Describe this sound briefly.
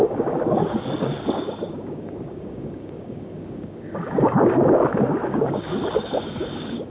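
Scuba diver breathing through a regulator underwater.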